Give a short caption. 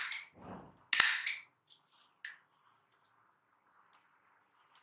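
Short, sharp crinkling rips from a small disposable diaper being handled and fastened, its tape tabs pulled.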